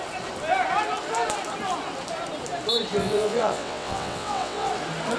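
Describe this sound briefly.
Several voices of footballers shouting and calling to one another across the pitch, over the noise of steady rain falling.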